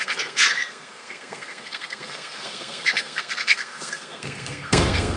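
A feeding flock of griffon vultures squabbling over a carcass: harsh, hissing squawks and cackles in short bursts, near the start and again about two and a half seconds in. About four and a half seconds in, a loud low rumble sets in abruptly.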